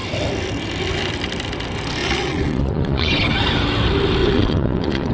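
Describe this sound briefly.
Spinning-reel drag giving line to a big running fish: quick clicks.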